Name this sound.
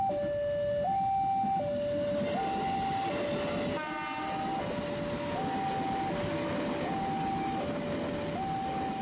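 level crossing alarm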